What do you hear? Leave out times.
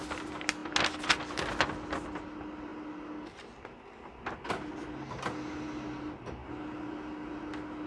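Canon printer's internal motors running in stretches that stop and start, as it works through its initial setup adjustments.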